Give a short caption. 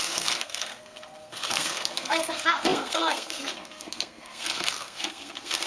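Wrapping paper and tissue paper rustling, crinkling and tearing as a present is unwrapped.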